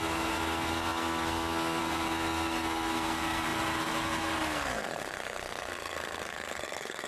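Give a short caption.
OS FS-30 Surpass four-stroke glow engine spinning a propeller at full throttle, about 9,000 rpm.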